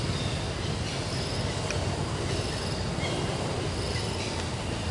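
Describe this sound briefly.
Outdoor ambience: a steady low rumble under a thin, constant high whine.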